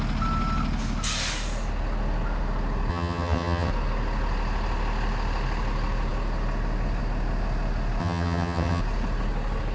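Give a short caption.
Flatbed delivery truck backing up.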